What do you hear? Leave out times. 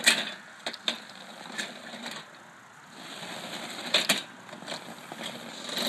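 Electric 24-volt wheel drive motors of a remote-controlled mower cart whirring as the cart drives and turns on the spot, with a few sharp clicks and knocks.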